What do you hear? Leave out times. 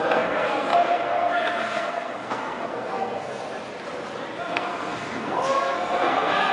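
Echoing voices in an indoor ice rink during a hockey game, with several sharp knocks of sticks and puck against the ice and boards.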